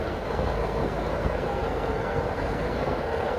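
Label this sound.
diesel engine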